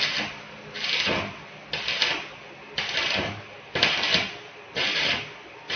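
Stick (arc) welding on square steel tubing, the arc struck and broken in short crackling bursts about once a second, as in stitch or tack welding, about six bursts in all.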